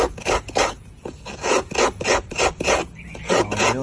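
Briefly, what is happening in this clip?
A coconut half is scraped by hand against the blade of a wooden coconut-grating stool.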